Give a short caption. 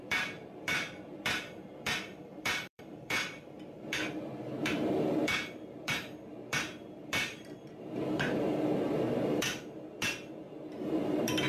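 Hand hammer striking a handled top tool held on a red-hot bar of 4140 steel lying on a cast swage block.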